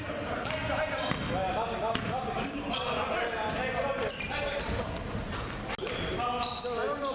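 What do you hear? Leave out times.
Basketball being dribbled on a hardwood gym floor with repeated bounces, sneakers squeaking, and players' voices echoing in the hall.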